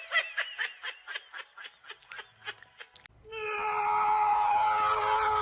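A quick run of short, high-pitched, laugh-like squeals, about four a second, for some three seconds. Then, after a sharp click, comes a loud drawn-out "aaaah" scream that holds for about three seconds and cuts off suddenly.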